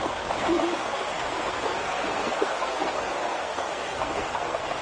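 A large flock of coots splashing and pattering across the water surface as they run and flap to take off, a dense continuous splashing that gets louder about a second in.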